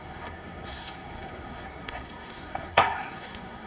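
Soft, faint handling of pie dough being pressed and folded by hand on parchment, with a single bright clink of kitchenware about three seconds in that rings briefly.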